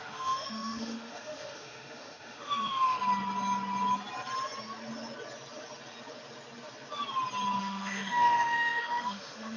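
A siren wailing, its pitch sliding down and back up in slow cycles about every four and a half seconds.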